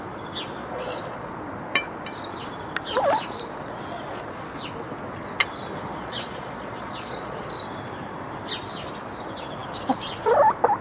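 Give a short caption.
Brown laying hens clucking quietly as they feed, with a few sharp taps of beaks striking a metal bowl. Frequent short high chirps run throughout.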